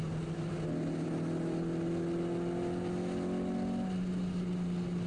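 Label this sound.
car engine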